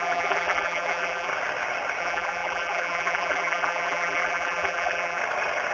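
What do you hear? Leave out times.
Sound-equipped model diesel locomotive standing still, its speaker playing a steady idling engine sound.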